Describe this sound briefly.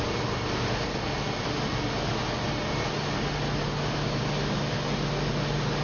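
Komori Lithrone four-colour sheetfed offset printing press running: a loud, steady mechanical drone.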